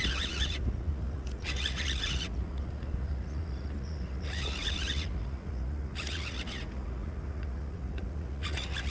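Baitcasting reel whirring in five short bursts of about a second each as a hooked catfish is reeled in, over a steady low rumble of rushing spillway water.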